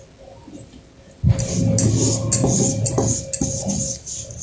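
A paintbrush stroking red paint onto a plywood board: faint, short scratchy brush strokes, a few a second, starting about one and a half seconds in.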